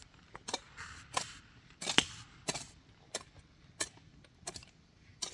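Metal hand hoe chopping into the earth in steady, regular strokes, about three every two seconds. One strike about two seconds in is the loudest.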